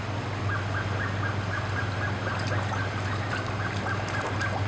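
A bird calling in a rapid, steady series of short, even notes, beginning about a second in, over a steady low hum.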